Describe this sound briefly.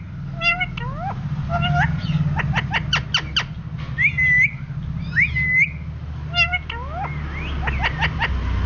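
Alexandrine parakeet giving a run of short whistles, chirps and squawks, many sharply rising or falling in pitch.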